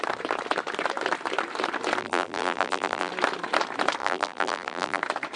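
Crowd applauding, many hands clapping at once in dense, uneven claps.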